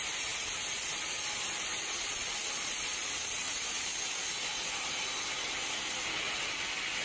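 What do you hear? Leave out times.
A band sawmill's blade running through a dry teak log, making a steady, hissing saw noise.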